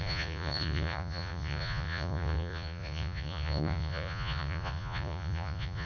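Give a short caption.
Shih Tzu crunching dry kibble from its bowl.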